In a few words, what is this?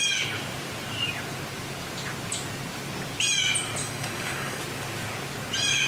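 bird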